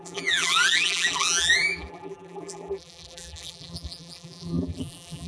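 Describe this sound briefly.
Great-tailed grackles calling in a string of short recordings.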